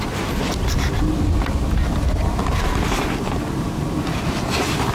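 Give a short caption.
Outdoor ambience.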